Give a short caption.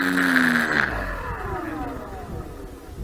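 Model aircraft motor and propeller run up on the ground in throttle blips: two quick rises and falls in pitch, a weaker burst.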